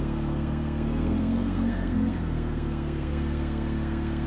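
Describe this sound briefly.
CFMoto ATV engine running while riding along a dirt track.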